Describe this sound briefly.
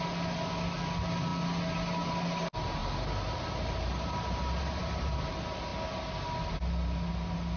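Railway station ambience: a steady mechanical hum with faint steady tones, such as a train or station equipment gives off.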